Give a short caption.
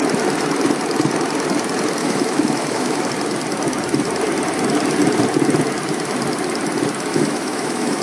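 Miniature ride-on steam locomotive running along its track with a steady mechanical running noise.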